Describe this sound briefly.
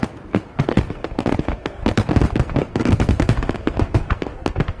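Aerial fireworks display: a dense, continuous barrage of shell bursts and crackle, many bangs following one another with hardly a pause.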